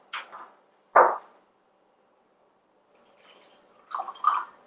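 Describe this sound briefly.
Water poured from a plastic bottle into a glass tumbler, with a string of sharp clicks and knocks as the bottle and glass are handled on a wooden table.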